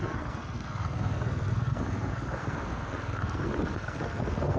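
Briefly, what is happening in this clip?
Wind buffeting the microphone: an uneven low rumble that swells and falls.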